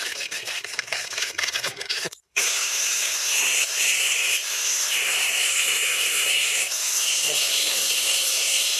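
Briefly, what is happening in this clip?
Angle grinder with a cutoff wheel cutting into the steel blade blank.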